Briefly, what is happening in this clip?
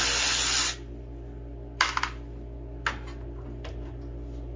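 Cordless electric ratchet running as it backs out the 10 mm carburetor mounting bolts.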